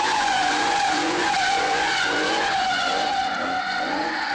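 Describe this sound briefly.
2001 Ford Mustang GT's V8 revving as the car slides in circles, its rear tyres squealing in a loud, steady screech. The engine note rises and falls over and over beneath the squeal.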